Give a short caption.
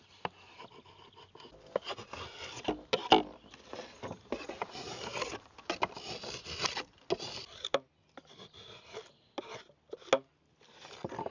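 Drawknife shaving a thin strip of cedar canoe sheathing clamped in a wooden shaving horse.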